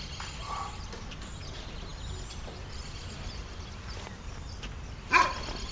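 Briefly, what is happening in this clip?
Early-morning background ambience.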